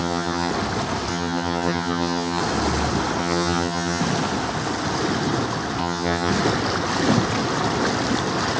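Steady rushing noise of flowing floodwater, with wind on the microphone.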